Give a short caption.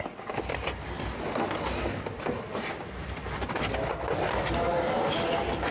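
Scattered plastic clicks and knocks as a 2012 Subaru Outback's B-pillar trim panel is handled and fitted back over the door pillar, over a low background rumble.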